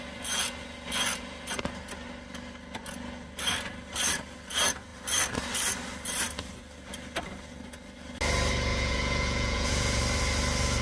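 A 1/2-inch-drive hand ratchet worked back and forth on a brake caliper bracket bolt: repeated rasping pawl clicks, a stroke about every half second, for roughly seven seconds. A little over seven and a half seconds in, a steady mechanical running noise starts abruptly.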